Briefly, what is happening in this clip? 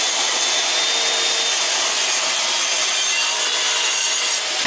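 Handheld circular saw cutting decking boards in two long runs. Each run starts with the motor spinning up in a short rising tone, holds loud and steady through the cut, and ends with a falling whine as the blade winds down.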